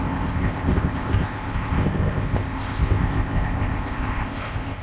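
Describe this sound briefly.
Diesel engine of a small ice-breaking workboat running hard with a low rumble as it pushes through river ice floes.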